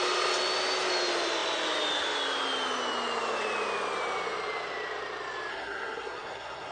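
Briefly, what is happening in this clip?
Evolution S355MCS 14-inch dry-cut metal chop saw running at full speed while its blade cuts through a metal pipe, a steady motor whine under the grinding of the cut.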